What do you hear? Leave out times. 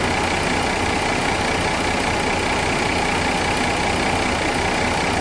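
2014 Mercedes-Benz C300's V6 engine idling steadily, with its cams back in time after a new cam phaser.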